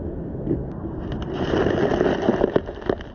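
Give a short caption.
A car tyre rolling slowly onto plastic objects and crushing them.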